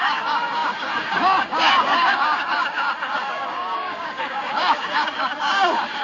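A group of men laughing and chortling together, many voices overlapping in continuous peals of laughter, with a short sharp knock near the end.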